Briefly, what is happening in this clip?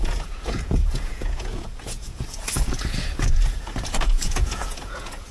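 Bundled insulated wires being handled and pulled out.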